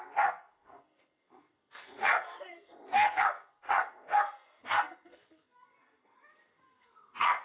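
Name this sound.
dog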